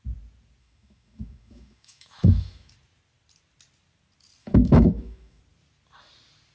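Needle-nose pliers handled on a tabletop while a needle is pulled through leather: a few soft knocks, a sharper thump, then a loud double clunk about five seconds in as the pliers are put down on the table.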